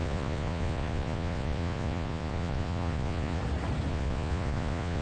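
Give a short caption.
Rushing river water, a steady loud noise.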